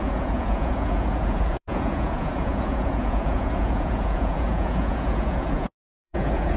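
Steady airliner cabin noise in flight: an even, loud rumble and rush of air with a deep low end. It cuts out for an instant about one and a half seconds in, and for about half a second near the end, where the clips are joined.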